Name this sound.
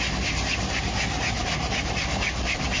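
fishing reel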